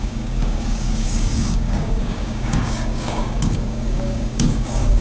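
Pen stylus drawing lines on an interactive display's screen: faint rubbing strokes with a couple of sharp taps about three and a half and four and a half seconds in, over a steady low electrical hum.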